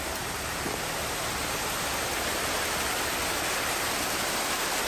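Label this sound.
creek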